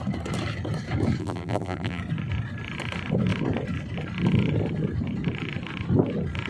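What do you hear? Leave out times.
Irregular rumble of wind and choppy water around a small open fishing boat, with a few sharp knocks.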